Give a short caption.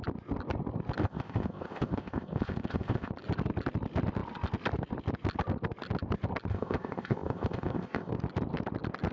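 Wind buffeting a bike-mounted action camera's microphone over the constant rattle and knocks of a bicycle being ridden fast across bumpy grass.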